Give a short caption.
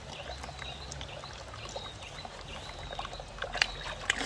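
Water trickling from a bamboo pipe into a plastic basin, with hand splashing as someone washes their hands and legs and rinses their mouth.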